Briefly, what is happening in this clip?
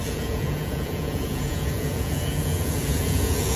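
Freight train rolling steadily past.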